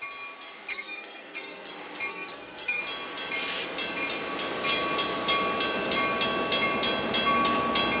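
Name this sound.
train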